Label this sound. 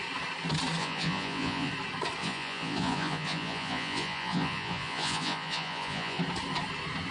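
log splitter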